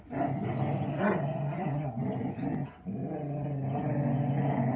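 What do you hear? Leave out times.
Airedale terriers play-growling during a tug of war over a toy: long, low, steady growls, about four in a row with short breaks between.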